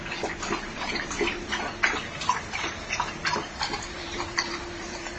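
Dog lapping water from a plastic bowl: irregular quick wet clicks, a few a second, over a faint steady hum.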